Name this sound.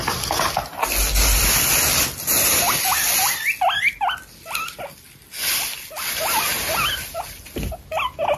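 guinea pig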